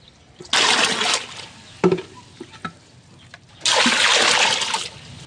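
Water splashing in two loud bursts, one about a second in and a longer one from about four seconds to near the end, with a single sharp knock in between.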